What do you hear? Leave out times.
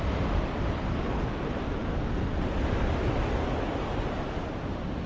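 Small sea waves breaking and washing up a sandy beach.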